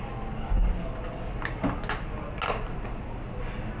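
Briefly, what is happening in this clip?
Scattered clicks, taps and a low thump of takeout food containers and lids being handled and opened.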